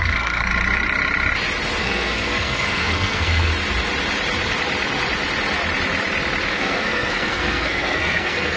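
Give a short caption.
Stationary engine of a band sawmill running steadily, driving the saw through belts and pulleys, with a steady high whine over the engine's low pulsing.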